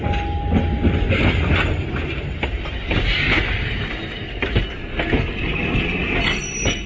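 Kagoshima City streetcar passing close by, its steel wheels rumbling and clacking over the rail joints and switch points, with a rough hissing squeal from the wheels on the curved track. A short steady tone sounds for about a second just after the start.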